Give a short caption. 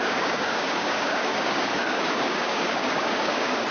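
Shalmala River water flowing steadily, an even rushing.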